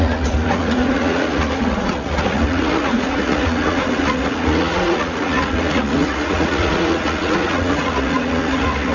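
Countertop blender motor running as it blends a thick fruit shake. From about a second in, its hum repeatedly dips and recovers in pitch as a tamper is pushed down into the jar and the load changes.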